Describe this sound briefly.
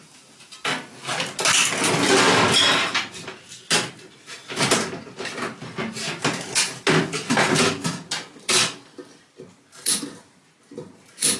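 Sheet-metal parts of a microwave oven being handled: a string of metal clanks, knocks and rattles.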